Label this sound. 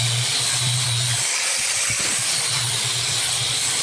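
angle grinder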